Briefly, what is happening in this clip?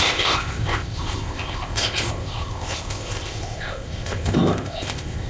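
Metal tongs clicking and scraping against a wok and a metal tray as syrup-glazed fried dough rings are lifted and set down.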